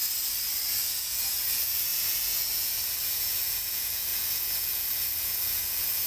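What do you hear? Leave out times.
R410A refrigerant hissing out through the manifold gauge set's hose as the air conditioner's remaining charge is vented.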